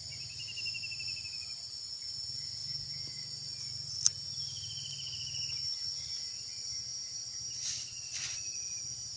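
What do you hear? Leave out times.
Steady high-pitched drone of insects.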